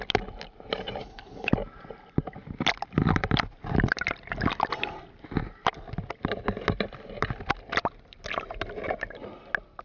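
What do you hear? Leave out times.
Water sloshing and slapping against a boat's hull in many irregular splashes, with no steady engine tone.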